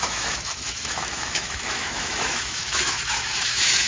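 Packing material rustling as tissue paper and a cloth wrap are pulled out of a cardboard box, loudest near the end.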